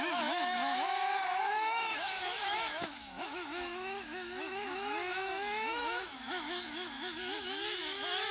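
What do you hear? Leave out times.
Nitro engines of 1/8-scale RC buggies (Argus A5 and Spower S7) revving up and down as the cars race, two engine notes overlapping, their pitch rising and falling constantly with the throttle.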